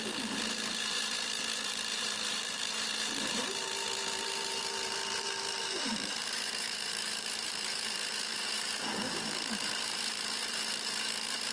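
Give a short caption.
Small CNC router engraving wood: the spindle motor runs with a steady high whine, which the maker finds too slow for the job.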